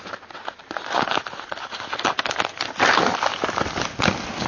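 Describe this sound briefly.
Paper mailing envelope being handled and torn open by hand: irregular crinkling, crackling and tearing of paper, with a couple of short pauses.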